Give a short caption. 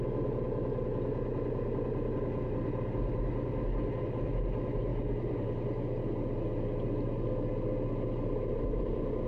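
Steady engine hum heard underwater through the camera housing, with several held tones over a low rumble and no change in speed.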